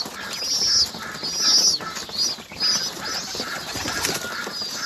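A steady run of short, high-pitched bird chirps, about two a second, over faint pecking and wing rustle from a flock of domestic pigeons feeding on grain.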